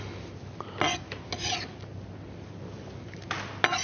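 Kitchen knife scraping diced tomato across a wooden cutting board: four short rasping scrapes, spread unevenly over a few seconds.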